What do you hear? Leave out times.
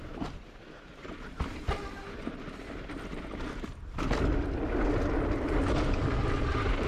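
Wind rushing over the microphone with tyre roar and rattling from an Evil Insurgent mountain bike descending a dirt downhill trail at speed.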